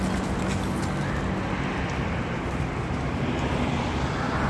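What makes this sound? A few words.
traffic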